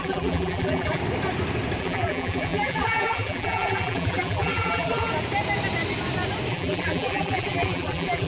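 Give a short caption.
Indistinct chatter of people standing by a road, over passing traffic.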